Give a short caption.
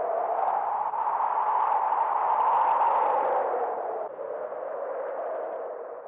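Ambient drone closing a psychedelic rock track: a hazy, swirling wash of sound with no clear notes or beat. It swells.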